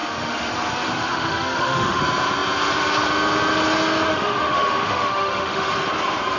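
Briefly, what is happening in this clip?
Sur-Ron electric dirt bike riding along: the electric motor and drivetrain whine, rising and falling in pitch with speed, over wind and tyre noise.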